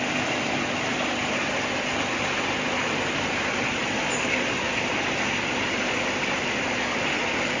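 Steady rush of running water at a koi pond, with a faint steady hum underneath.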